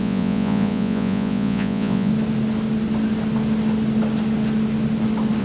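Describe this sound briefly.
A steady low hum, with a few faint, scattered ticks and clicks from a Phillips screwdriver turning screws by hand to fasten metal angle brackets to a furniture panel.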